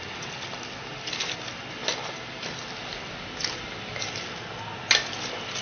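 Kitchen food-preparation handling sounds: a few short, light clicks and knocks, the sharpest about four and a half seconds in, over a low steady background.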